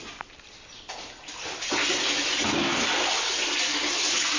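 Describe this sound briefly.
Broom scrubbing wet ceramic wall tiles: a rough swishing, broken by repeated scraping strokes and sharp knocks of the head against the tile.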